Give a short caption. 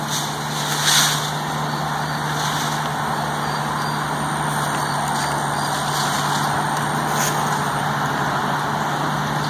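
Steady low motor hum with an even rushing noise behind it, unchanging throughout.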